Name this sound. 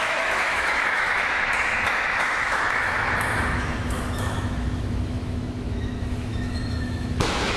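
table tennis ball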